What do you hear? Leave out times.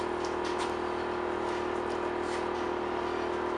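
A steady mechanical hum with a few faint, brief rustles and scrapes as chopped-strand glass-fibre mat is laid and pressed into wet resin.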